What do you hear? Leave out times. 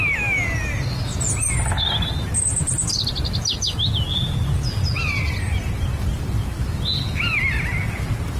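Several songbirds calling and singing over a steady low forest rumble.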